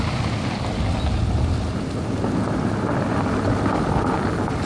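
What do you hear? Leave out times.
Wind blowing across an open rice paddy field, rising and falling in gusts.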